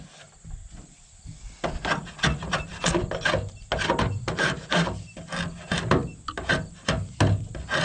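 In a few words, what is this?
draw knife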